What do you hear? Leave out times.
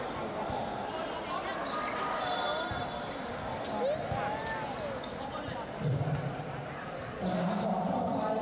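Basketball game on a hard court: the ball bouncing.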